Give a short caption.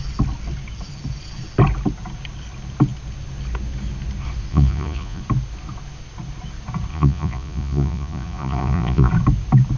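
Small waves slapping against a plastic kayak hull: irregular knocks and splashes, a few louder ones, over a steady low rumble of wind and water on the microphone.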